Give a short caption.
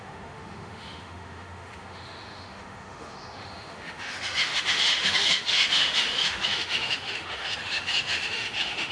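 A flock of black-headed gulls squealing and squawking all at once as they crowd in to feed.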